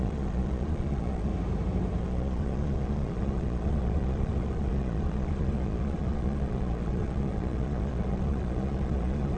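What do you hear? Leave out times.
Diesel engine of a Wirtgen Vision 5100-2 tracked asphalt paver running steadily at idle.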